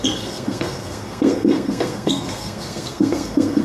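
Felt-tip marker squeaking and ticking on a whiteboard in short, irregular strokes as words are handwritten, with the strokes coming faster near the end.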